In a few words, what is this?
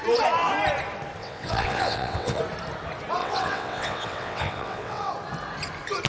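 volleyball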